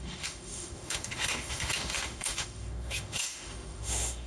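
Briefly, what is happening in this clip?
Metal parts of a Kral A12 shotgun clicking and clacking as they are handled and fitted together during assembly.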